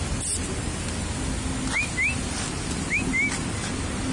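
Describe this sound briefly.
Street ambience: a steady low rumble of road traffic with faint voices in the background.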